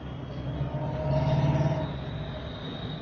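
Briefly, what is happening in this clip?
Outdoor background noise.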